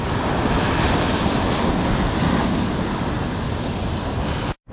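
Ocean surf breaking and washing up a sandy beach, a steady rush that swells and ebbs, with wind rumbling on the microphone. It cuts off abruptly near the end.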